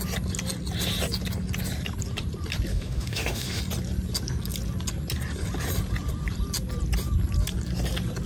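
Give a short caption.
People eating crispy fried chicken thighs with their hands: scattered crunchy bites, chewing and mouth smacks over a steady low hum.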